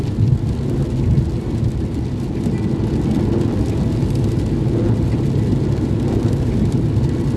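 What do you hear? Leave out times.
Steady low rumble of a car driving on a rain-soaked freeway, heard from inside the cabin: tyres on wet pavement and rain on the car.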